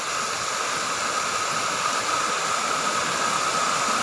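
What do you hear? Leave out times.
Water pouring over a stone irrigation weir into a channel.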